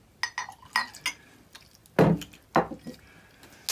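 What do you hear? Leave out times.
Shochu being poured from a glass bottle into a drinking glass, with several sharp glassy clinks.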